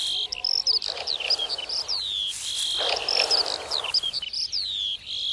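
European nightjar hissing twice, each hiss about a second long: a threat hiss to drive off a magpie near its nest. Small birds chirp throughout with quick high whistles.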